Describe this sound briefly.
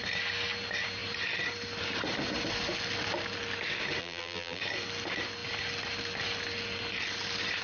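Numatic Henry vacuum cleaner running with a steady whine.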